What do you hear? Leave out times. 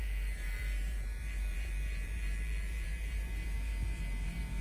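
JRL electric hair clipper fitted with a guard 1 comb, running with a steady buzz as it cuts short hair around the ear and the back of the neck.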